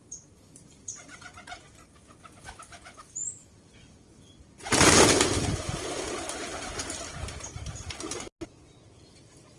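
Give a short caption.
Fancy pigeons cooing and shuffling about, with scattered small taps and clicks.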